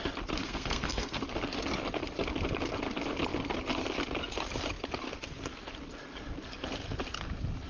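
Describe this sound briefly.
Mountain bike rolling down a rocky, dusty trail: tyres crunching over dirt and loose stones, with a constant clatter of sharp knocks and rattles as the bike bounces over rocks.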